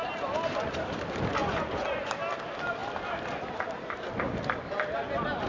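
Footballers shouting and calling to each other on the pitch, with running footsteps and a few sharp knocks, over a thin crowd.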